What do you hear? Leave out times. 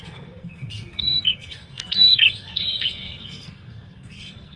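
Prenjak songbird calling.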